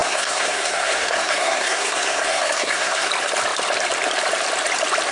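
A steady, fairly quiet hiss with many small scattered ticks, like trickling water.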